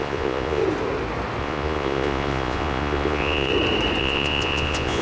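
Feral rock pigeons cooing, low wavering coos repeated over a steady low city hum. A steady high whistle-like tone sounds for about a second and a half past the middle.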